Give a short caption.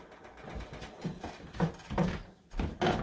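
Wooden spoon stirring thick cooked beans in an enamel pot, with scattered knocks and scrapes of utensils against the pot.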